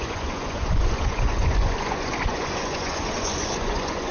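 River water running and lapping in the shallows, with wind gusts buffeting the microphone about one to two seconds in.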